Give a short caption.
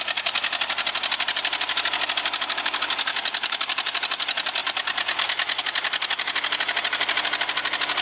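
Mauldin 1500 asphalt paver's engine running as the machine is driven, a steady, rapid, loud clatter.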